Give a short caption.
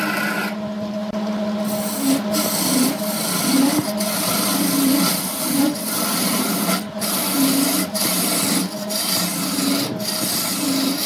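Wood lathe running with a steady hum while a hand-held turning chisel cuts into the spinning wood blank, throwing off shavings.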